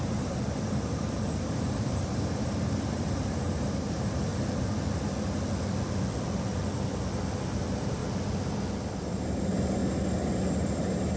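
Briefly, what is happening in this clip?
Cabin noise of a Cessna 208B Grand Caravan in flight: the steady drone of its single Pratt & Whitney PT6A turboprop engine and propeller, with a thin high whine, heard from inside the cabin.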